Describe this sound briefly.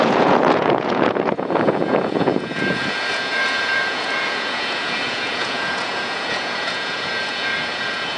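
Passenger train cars rolling past at speed: steel wheels clattering rapidly over the rails with a steady rushing roar.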